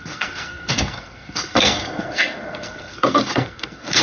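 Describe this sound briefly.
Scattered knocks and rustles of handling over a faint steady whine.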